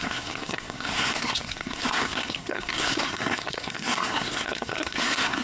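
Wet squelching and slapping of skinned frogs being squeezed and mixed by hand in a plastic basin, a quick, irregular run of small wet clicks.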